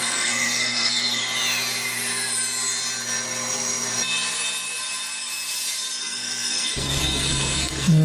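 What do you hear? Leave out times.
Bandsaw running with a steady motor hum, its blade cutting through a wenge guitar neck blank.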